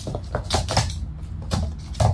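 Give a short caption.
Kittens' paws scampering and scuffling on a wooden floor and foam mats: an irregular run of light taps and thumps.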